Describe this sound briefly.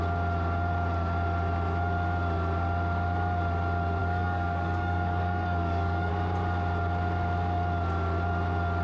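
Oliver 77 tractor's six-cylinder engine running steadily under load, pulling a plow through the ground, with a steady high whine above the low engine hum.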